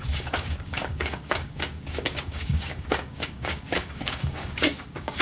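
A deck of tarot cards being shuffled by hand: an irregular run of quick, sharp card clicks and flicks, several a second, over a faint steady low hum.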